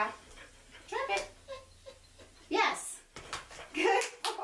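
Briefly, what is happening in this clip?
A woman's voice in short spoken bursts, encouraging a dog.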